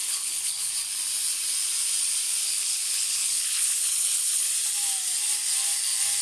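Handheld angle grinder with a sanding disc running steadily against painted steel, sanding it down ahead of primer.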